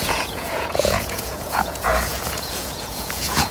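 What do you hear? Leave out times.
Two large dogs play-fighting on grass: short, scattered dog vocal sounds amid scuffling, fairly quiet.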